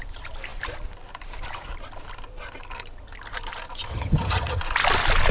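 A hooked fish splashing and thrashing at the water's surface as it is played on the line, with a louder burst of splashing about five seconds in, over a low wind rumble on the microphone.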